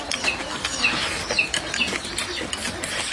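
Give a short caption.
Close-miked eating: a person chewing food with many irregular sharp clicks, mixed with chopsticks clicking against the bowl.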